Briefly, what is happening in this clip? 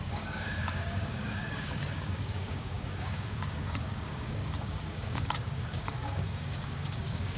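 Outdoor ambience: a steady high-pitched insect drone over a low rumble, with scattered faint clicks.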